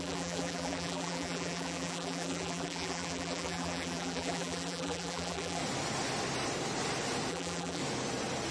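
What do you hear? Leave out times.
Recycled-textile fibre opening line running: hopper feeders and opening machinery make a loud, steady machine noise with a constant low hum.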